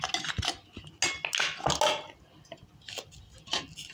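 Thin plastic pâté tub and its foil lid crinkling, with light knocks and clinks against a ceramic saucer as the pâté is turned out of the tub. The sound is an uneven run of short crackles and knocks, busiest from about one to two seconds in.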